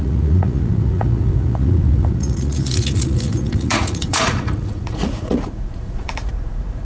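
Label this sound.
car door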